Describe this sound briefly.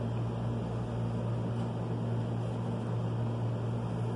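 A steady low electrical hum with a faint even hiss, like a fan or motor running in the room, unchanging throughout.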